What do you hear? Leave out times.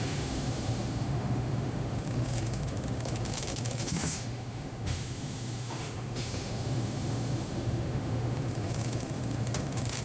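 Automatic flatbed screen-printing press running through its print cycle: a steady motor hum under the hiss and scrape of the squeegee and flood bar sweeping ink across the screen. A sharp hiss and clack.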